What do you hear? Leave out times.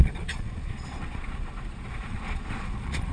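Low rumbling wind and handling noise on a helmet-mounted camera.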